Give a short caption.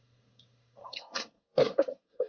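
Small porcelain hinged trinket box being opened.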